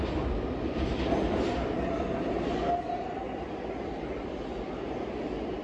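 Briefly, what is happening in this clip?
R142-type New York City subway train running on the track: a steady rumble with a thin whine and a few wheel clacks over rail joints.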